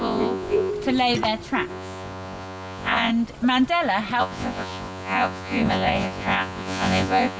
Thorncombe Woods, Dorset, UK - Woodland stories
Dorset Forest School Leader telling stories to children in the woods.
Sounds in Nature workshop run by Gabrielle Fry. Recorded using an H4N Zoom recorder and Rode NTG2 microphone.
Dorchester, Dorset, UK, 6 August 2015